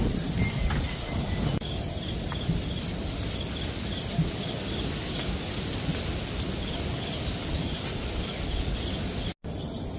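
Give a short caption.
Wetland ambience.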